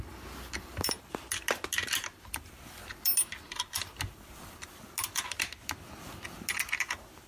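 Irregular metallic clicks and clinks of an open-end wrench on a nut and bolt, mixed with handling knocks on the wooden mount, as the rotary tool's mount is loosened to lower its grinding stone. The rotary tool is not running.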